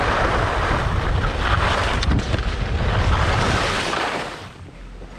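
Wind rushing over the microphone of a body-mounted action camera while skiing downhill, mixed with the hiss of skis running over packed snow. The noise dies down about four and a half seconds in as the skier slows.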